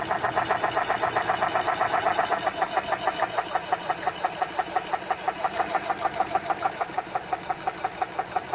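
Chatter Duck remote-controlled duck decoys making their mechanical chattering sound on the Button 2 setting: a rapid, even rattle of clicks with a buzzing tone, stopping abruptly about eight and a half seconds in.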